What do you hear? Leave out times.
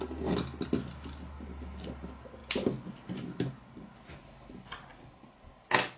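Plastic K'nex rods and connectors being handled and snapped together, irregular clicks and clacks with a few sharper snaps, and pieces knocking on a wooden tabletop.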